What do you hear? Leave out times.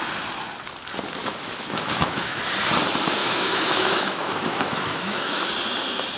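Nemo Tensor inflatable sleeping mat being unrolled and blown up: nylon fabric crinkling and rushes of air as it fills.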